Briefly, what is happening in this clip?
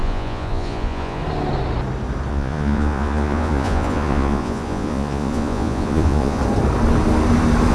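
Naturally aspirated 4.0-litre flat-six of a 2019 Porsche 911 Speedster running on the road, its engine note shifting in pitch from shot to shot.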